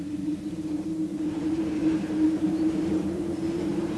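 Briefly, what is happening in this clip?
A steady low droning tone over a soft rumble, holding the same pitch throughout.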